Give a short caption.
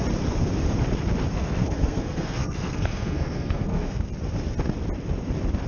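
Racing go-kart's engine running at speed, heard from on board, with wind buffeting the microphone.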